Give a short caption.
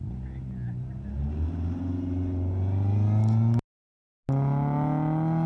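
Car engine revving up and down repeatedly as the car is driven hard through a cone course, its pitch climbing on each acceleration and dropping when the driver lifts.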